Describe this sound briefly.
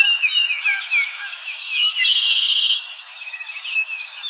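A dense chorus of birds chirping and trilling, many short high calls overlapping without a break.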